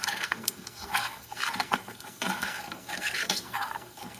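Spoon scraping and stirring a thick flour roux around the bottom of a stainless steel saucepan in repeated strokes, a couple a second, while the roux cooks to a light brown for gravy.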